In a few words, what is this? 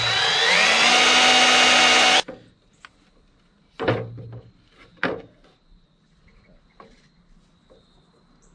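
drill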